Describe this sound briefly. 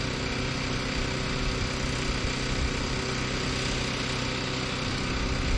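Small single-cylinder engine of a portable dual-fuel generator, running steadily on gasoline.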